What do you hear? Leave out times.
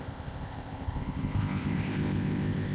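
Outdoor background: a steady high-pitched insect drone over low rumbling.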